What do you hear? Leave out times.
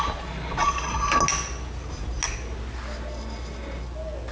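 Metal engine parts clinking and tapping together with a short ring as the small engine is stripped: the connecting rod cap comes off and the piston and rod slide out of the aluminium block.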